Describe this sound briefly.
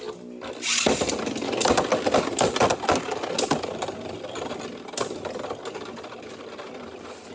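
Beyblade Burst spinning tops spinning and clashing in a clear plastic stadium.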